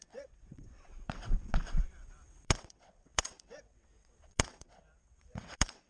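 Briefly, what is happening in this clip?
Semi-automatic pistol fired close to the microphone.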